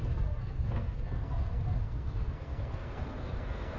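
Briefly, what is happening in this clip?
Steady low wind rumble on the microphone of a moving bicycle, with faint voices of passers-by.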